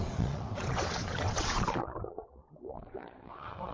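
Pool water splashing and sloshing right at a GoPro's microphone; about two seconds in the camera dips under the surface and the sound suddenly goes dull and muffled, clearing again as it comes back up near the end.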